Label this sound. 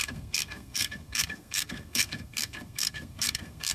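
ratchet wrench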